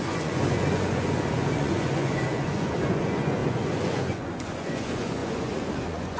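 Steady rushing wind noise on the microphone outdoors, with a slight dip in level about halfway through.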